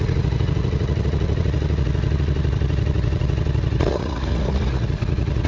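Yamaha XSR700's parallel-twin engine idling through a Shark SRC 4 aftermarket exhaust with its dB killer fitted, a steady pulsing idle, with a short throttle blip about three and a half seconds in and another near the end.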